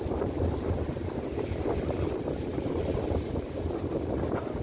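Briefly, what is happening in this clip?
Force-7 gusty wind buffeting the microphone in an uneven low rumble, over surf breaking and washing up a sandy beach.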